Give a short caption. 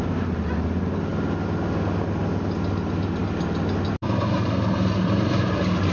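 ATV (quad bike) engines running, their pitch rising and falling with the throttle.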